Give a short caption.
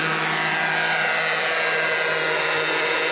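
Giant-scale radio-controlled model helicopter, a replica of the five-bladed Agusta-Sikorsky HH-3F, running steadily.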